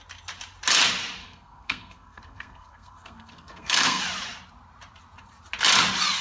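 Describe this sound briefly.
Cordless impact wrench firing in three short bursts, loosening the four nuts on the lower swivel-hub (kingpin) bearing cap of a Toyota Land Cruiser front axle.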